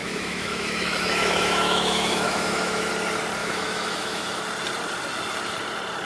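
Small motor scooter passing close and pulling away ahead: a steady engine hum, loudest about one and a half seconds in and fading slowly as it draws away, over wind and tyre noise.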